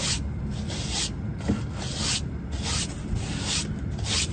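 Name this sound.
broom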